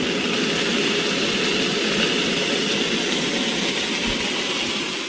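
Raw bacon strips sizzling steadily as they start to fry in a small pan on a portable gas-canister camping stove, with a short click near the end.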